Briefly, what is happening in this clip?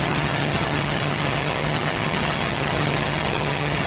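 Steady drone of sawmill machinery running, a low hum under wide noise. It swells slightly.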